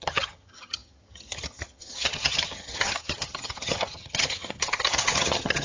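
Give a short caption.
Cardboard box and paper packaging being handled.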